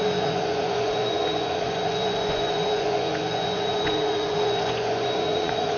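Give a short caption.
Bissell Helix upright bagless vacuum cleaner running steadily while pushed back and forth over carpet, its steady whine holding a constant pitch while the lower hum swells and fades with each stroke, with a few faint ticks from debris.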